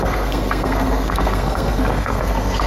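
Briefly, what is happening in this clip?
Rice bubbling in a pot of salted water at a rolling boil, a steady crackle of many small pops, while the rice is parboiled to about 80% done for biryani.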